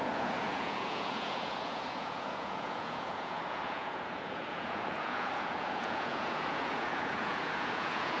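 Road traffic: cars passing on the adjacent road, a steady tyre-and-engine rush that swells and eases as they go by.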